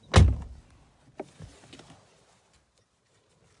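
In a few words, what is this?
car door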